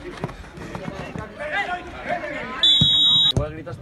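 A referee's whistle gives one short, steady, shrill blast about three seconds in, the loudest sound here, which cuts off abruptly. Before it, players' voices call across the pitch over the dull thuds of a football being kicked.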